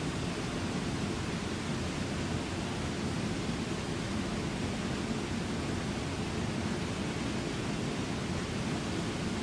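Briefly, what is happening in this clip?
Brooks Falls, a low waterfall on the Brooks River, and the rapids below it, making a deep, steady rush of water.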